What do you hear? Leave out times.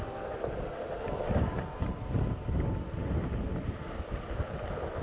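Wind buffeting the microphone of a moving GoPro Fusion action camera on a riding OneWheel: an uneven, gusty low rumble.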